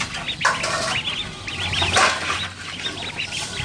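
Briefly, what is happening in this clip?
A brood of ducklings peeping continuously, with splashing and wing-flapping as they land in and swim about a tub of water.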